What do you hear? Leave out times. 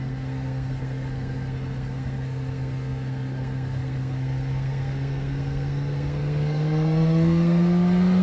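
2017 BMW S1000RR's inline-four engine, first running at steady revs while cruising.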